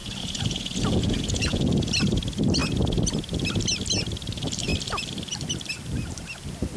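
Sharp-tailed grouse calling: a run of short, clucking and cackling calls, thickest in the middle of the stretch, over a steady high buzz.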